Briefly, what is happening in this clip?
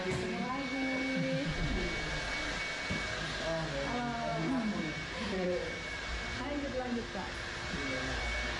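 Hair dryer blowing steadily with a thin high whine, and a person's voice going on over it throughout.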